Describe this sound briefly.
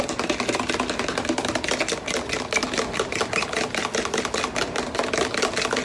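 A small fork whisking egg batter in a blender jar, its tines tapping the sides in a quick, steady run of clicks.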